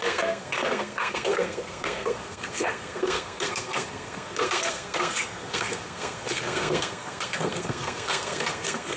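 Irregular metallic clanks and clicks as pliers and hands work on a rusty small diesel engine in its wooden crate, a couple of knocks a second, stopping near the end.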